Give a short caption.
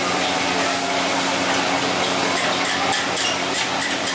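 Yellow noodles sizzling and frying in a hot wok as they are stir-fried and tossed with a metal ladle and spatula, with scattered clicks and scrapes of the utensils against the wok. A steady low hum runs underneath.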